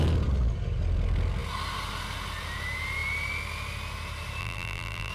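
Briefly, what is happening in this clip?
Heavy engine rumbling.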